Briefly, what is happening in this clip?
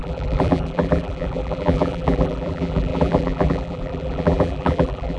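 Freight train's container flat wagons rolling past close by, their wheels clacking repeatedly over rail joints over a low rumble.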